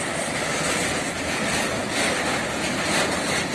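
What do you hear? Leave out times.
Tank wagons of a freight fuel train rolling past.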